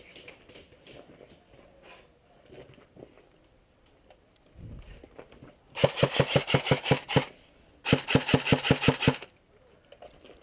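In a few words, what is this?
airsoft gun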